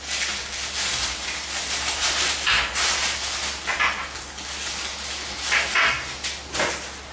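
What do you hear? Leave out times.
Paper flowers rustling and crinkling as hands push them onto a wire wreath, in irregular short bursts.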